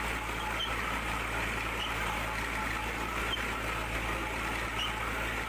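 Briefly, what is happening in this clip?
Wire-cut brick making machine running with a steady mechanical drone as it extrudes a clay column.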